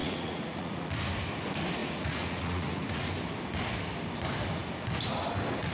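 Basketball bouncing on a hardwood gym court: irregular thuds, roughly one or two a second, ringing in the large hall, with players' voices behind.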